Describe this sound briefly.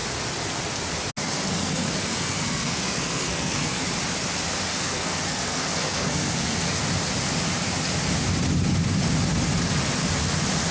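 Heavy rain pouring steadily during a storm.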